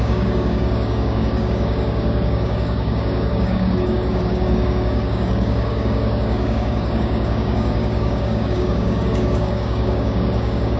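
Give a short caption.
2022 Kubota KX037-4 mini excavator's diesel engine running steadily, with a hum from the hydraulics that shifts in pitch now and then as the boom, arm and bucket are moved.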